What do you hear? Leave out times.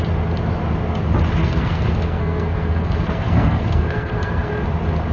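Dennis Trident double-decker bus's diesel engine running steadily as the bus drives along, heard inside the upper deck, with light rattles from the bodywork.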